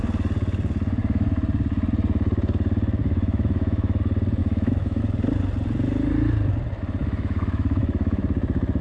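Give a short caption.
KTM 450 EXC enduro motorcycle's single-cylinder four-stroke engine running at low, fairly steady revs under way.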